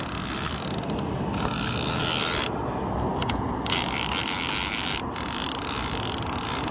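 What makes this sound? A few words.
fishing reel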